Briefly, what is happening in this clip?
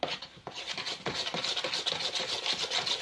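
Putty knife scraping and stirring wall filler mixed with water in a plastic mortar tub.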